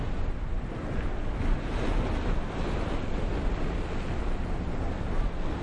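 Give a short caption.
Wind buffeting the microphone over the rush of waves and surf at the inlet, loud and steady.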